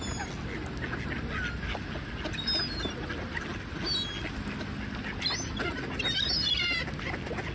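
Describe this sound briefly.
A large flock of mallard ducks quacking, many short calls overlapping, with higher squealing calls scattered among them over a steady low rumble.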